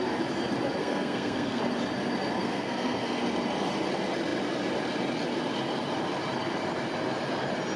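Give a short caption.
Red regional electric or diesel multiple unit rolling slowly past at close range: steady running and wheel-on-rail noise, with a faint high-pitched wheel squeal as it takes the curving track.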